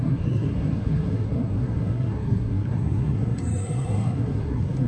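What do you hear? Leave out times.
Singapore MRT Circle Line train running, heard from inside the carriage as it pulls into a station: a steady rumble with a steady motor hum under it and a few faint high squeaks.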